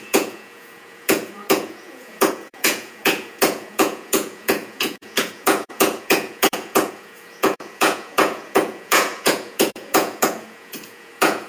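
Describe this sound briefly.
Pestle pounding cardamom pods in a small steel mortar cup.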